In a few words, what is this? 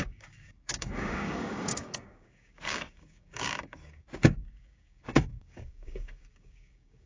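car interior fittings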